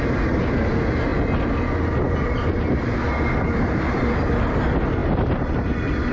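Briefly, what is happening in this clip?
Freight cars of a CN manifest train rolling past close by: a steady, loud rumble of steel wheels on the rails with faint clicks, and a thin steady squeal from the wheels.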